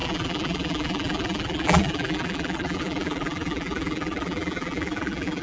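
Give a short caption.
Mahindra Bolero Pickup's engine running steadily with its hydraulic tipping body raised.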